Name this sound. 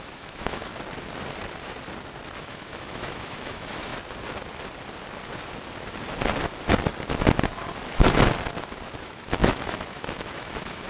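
rain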